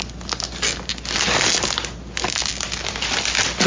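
Plastic packaging crinkling and rustling as it is handled and pulled open, in short crackly bursts, with a single dull thump just before the end.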